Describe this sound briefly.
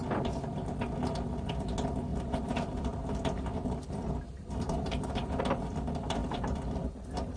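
A steady machine-like hum made of several fixed tones.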